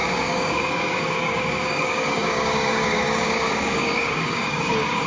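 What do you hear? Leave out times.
Upright bagless vacuum cleaner running on carpet: a steady, high motor whine whose pitch dips briefly now and then.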